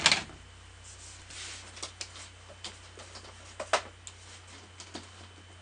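A steady low electrical hum with a few sharp clicks, the loudest a double click about three and a half seconds in, and brief faint rustling.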